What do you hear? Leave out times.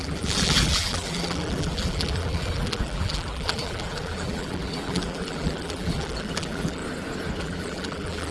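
Bicycle rolling along pavement.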